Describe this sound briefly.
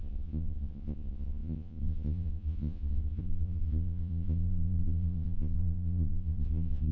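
City street noise in the rain.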